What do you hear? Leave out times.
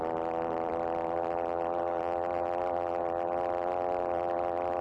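Two-stroke chainsaw in a chainsaw mill running at full throttle as it rips a plank lengthwise through a red cedar log.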